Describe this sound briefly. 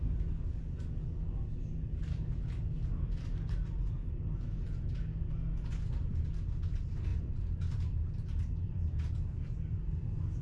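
Inside a moving passenger train carriage: a steady low rumble of the train running on the rails.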